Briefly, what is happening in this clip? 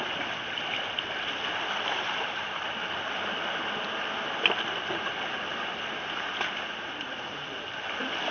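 Sea water lapping and washing against a rocky shoreline: a steady wash with scattered small clicks and splashes.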